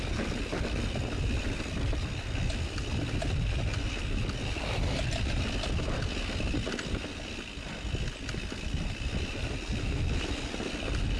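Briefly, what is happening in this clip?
Mountain bike riding down a muddy dirt trail, heard through an action camera: steady wind rumble on the microphone with tyre and bike rattle.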